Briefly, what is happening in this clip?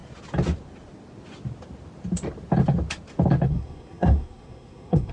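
Scattered light clicks and knocks of objects being handled at a workbench, in short irregular clusters.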